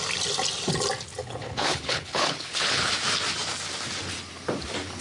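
Tap water running into a sink as hands are washed, rushing steadily for most of the time with a few short clicks and knocks, then easing off near the end.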